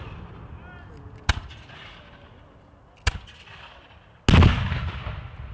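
Black-powder gunfire: two sharp musket shots, then a much louder cannon boom about four seconds in that rolls off in a long low rumble.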